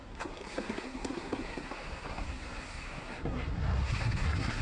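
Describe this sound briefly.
Mountain bike ride: wind buffeting the microphone over the noise of tyres rolling on a dirt trail.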